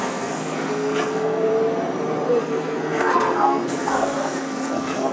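Inside a city bus: the steady drone of the bus, with two short bursts of hiss, one just after the start and one about three and a half seconds in.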